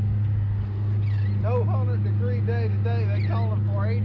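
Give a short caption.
Yamaha 90 hp outboard motor running steadily with the boat under way: a constant low drone.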